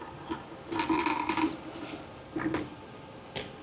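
CFM56-5B N1 speed sensor probe being slid out of its housing by hand: faint handling sounds, with a brief scrape about a second in and a few light metallic clicks.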